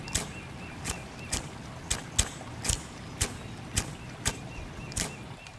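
Short, sharp cracks from hands working at a pile of dry twigs laid for a campfire, about a dozen of them roughly every half second.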